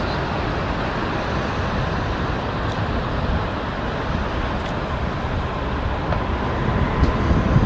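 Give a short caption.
Steady outdoor rooftop noise: wind buffeting the phone's microphone over road traffic from the street below.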